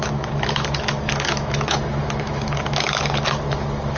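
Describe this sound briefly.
Waxed-paper wrapper of a 1990 Topps football card pack crinkling and crackling as it is unfolded and the stack of cards is slid out.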